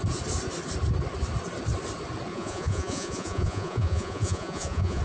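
Marker pen writing on paper: short scratchy strokes as the words are written, with soft irregular low bumps of the hand and pen against the sheet.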